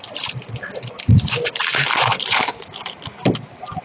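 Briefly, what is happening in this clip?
Foil trading-card packs being torn open, with wrapper crinkling and cards shuffled by hand.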